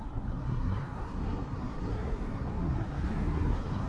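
Wind rushing over the microphone of a camera on a moving motorcycle, mixed with the Honda CB300F's single-cylinder engine running at road speed and tyre noise on wet asphalt.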